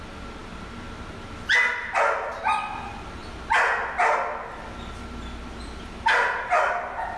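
A dog barking seven times in three bunches: three barks about one and a half seconds in, two more about three and a half seconds in, and two near six and a half seconds in. Each bark echoes briefly.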